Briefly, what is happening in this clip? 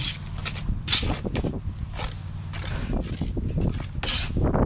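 Steel trowels scraping mortar and tapping concrete blocks as blocks are buttered and laid. Many short, irregular scrapes and knocks over a steady low hum.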